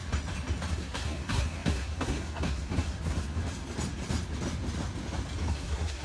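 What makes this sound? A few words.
freight train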